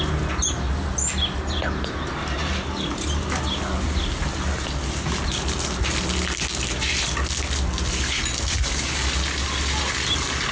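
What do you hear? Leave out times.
Water from a garden hose spraying onto soil and seedlings.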